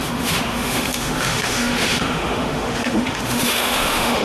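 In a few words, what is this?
chewing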